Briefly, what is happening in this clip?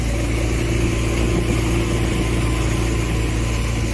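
Outboard motor of a small inflatable boat running at a steady drone while under way at sea, with the rush of water and wind around the hull.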